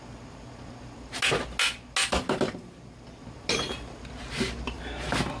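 Hammer striking the steel stator of a 1998 LG FW-1621 wall fan motor to drive out its copper windings: a quick run of about six sharp metallic knocks around one and a half seconds in, then a brief clatter and a few lighter knocks.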